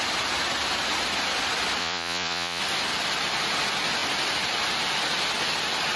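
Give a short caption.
Steady rushing noise of running water, even and unbroken, with no single splash standing out.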